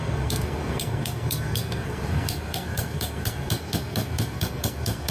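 Rapid metal-on-metal tapping as a small metal tool is knocked against the shaft fitting of an angle grinder's motor: sharp taps starting about half a second in, a short pause, then a quicker run of about five a second. A steady low hum underneath.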